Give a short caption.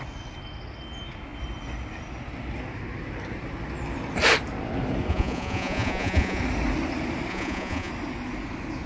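Road traffic passing now and then, in slow swells of vehicle noise over a steady low rumble.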